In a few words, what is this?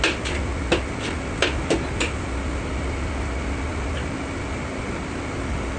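wok ladle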